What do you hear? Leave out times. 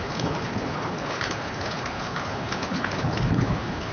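Heavy rain pattering on a corrugated tin roof: a steady hiss full of sharp drop ticks, with water streaming off the roof edge.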